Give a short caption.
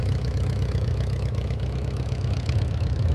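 Focke-Wulf Fw 44 J Stieglitz biplane's seven-cylinder radial engine and propeller in display flight, loud as it passes.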